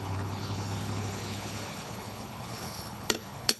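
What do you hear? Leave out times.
Hammer driving a long nail into a pressure-treated 6x6 timber joint.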